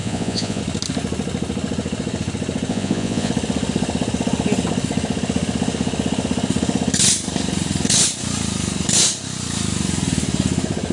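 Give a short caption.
Small air-cooled engine mounted in a racing longboat, running with a fast, even firing beat.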